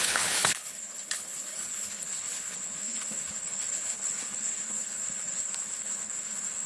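Footsteps crunching through dry leaf litter, cutting off abruptly about half a second in. Then a steady, high-pitched insect drone holds on evenly.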